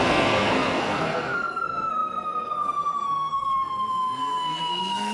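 A steady rushing noise that gives way, about a second in, to a single siren-like tone with overtones that slowly falls in pitch.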